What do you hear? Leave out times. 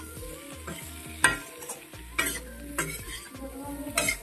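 A metal spatula stirs and scrapes pieces of kohlrabi and potato around a metal kadai, making repeated irregular clicks and scrapes against the pan. The spiced vegetables sizzle as they fry in the hot oil.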